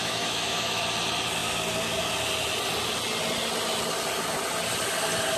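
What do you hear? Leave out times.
A metal lathe spinning a Mazda 13B rotary engine's eccentric shaft while an abrasive belt runs against its journal, polishing it without taking metal off.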